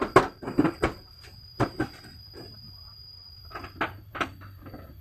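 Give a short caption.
Irregular knocks, clicks and rustling as hands work at a van's front bumper, fitting it in place.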